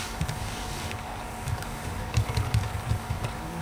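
Typing on a computer keyboard: a run of key clicks, most of them in the second half, with a brief hiss at the start.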